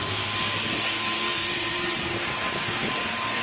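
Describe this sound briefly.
Sheep-shearing handpieces driven from overhead gear running at work: a steady high hiss with a thin steady whine.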